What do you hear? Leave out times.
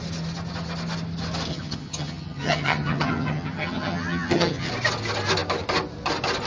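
Indistinct voices over a steady low hum.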